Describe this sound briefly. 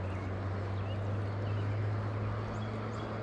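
A motor runs steadily with a low hum.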